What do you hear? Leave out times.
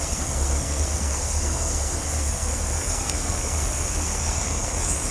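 Tropical rainforest insect chorus: a steady, high-pitched drone of many insects, with a few short faint chirps over it, and a low rumble underneath.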